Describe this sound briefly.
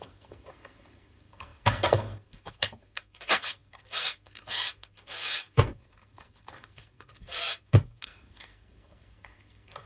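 Wooden parts of a model car being handled and taken apart on a wooden tabletop: scattered irregular knocks, clunks and scrapes.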